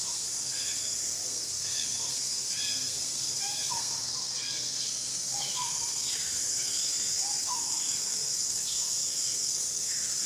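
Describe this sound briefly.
Steady high-pitched drone of insects, with birds calling over it.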